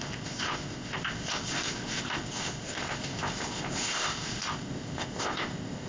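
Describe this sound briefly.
Wax paper backing of a wall wrap being folded and creased by hand, crackling and crinkling in irregular sharp clicks.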